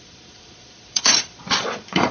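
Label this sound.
soldering iron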